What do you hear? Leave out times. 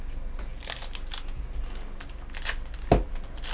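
A foil trading-card pack being torn open by hand, the wrapper crackling and crinkling in a string of short rips.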